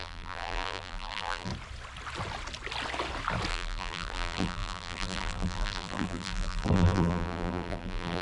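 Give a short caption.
Knocks and clatter of a fishing kayak and its gear being handled, with wind on the microphone.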